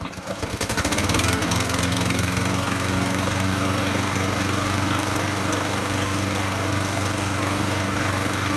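Husqvarna push mower's 149cc Kohler engine pull-started, catching within about a second and then running steadily, with its carburetor freshly cleaned and its recoil starter repaired.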